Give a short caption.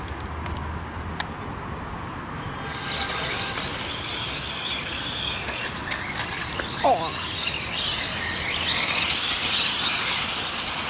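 1:8 scale electric radio-controlled racing cars running laps, their motors making high-pitched whines that rise and fall in pitch as they accelerate and slow through the turns.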